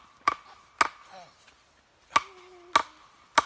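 Repeated blows of a metal tool: seven sharp strikes about half a second apart, with a pause of just over a second after the third, each leaving a brief metallic ring.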